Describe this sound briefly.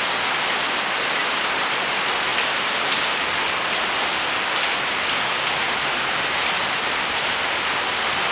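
Steady rain falling, an even hiss of drops with no breaks.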